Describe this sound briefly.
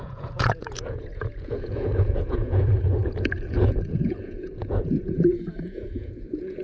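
Muffled water sound picked up by a camera just under the sea surface.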